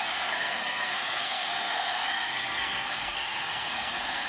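Hand-held hair dryer blowing steadily at one speed, drying freshly applied leather paint on a car seat.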